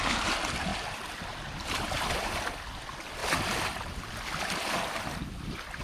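Wind on the microphone over lapping lake water: a steady rush that swells and eases every second or so.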